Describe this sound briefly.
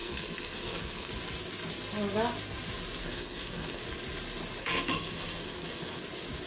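Diced red onions frying in oil in a stainless steel pot, a steady high sizzle.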